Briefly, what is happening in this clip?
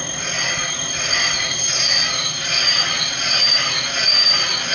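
Valve-seat cutter spinning in a cylinder head's valve seat, cutting a three-angle seat.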